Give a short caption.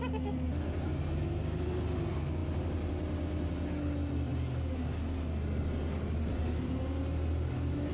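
City bus engine heard from inside the passenger cabin, a steady low drone whose pitch rises and falls as the bus changes speed.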